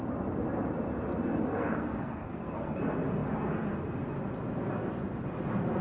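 Airliner passing overhead: a steady low rumble that swells and eases slightly.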